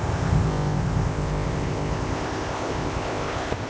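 Steady wind buffeting the microphone, a low rumble over the rush of breaking surf.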